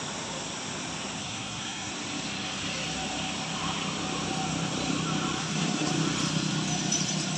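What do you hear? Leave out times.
Outdoor ambience of steady high insect calls.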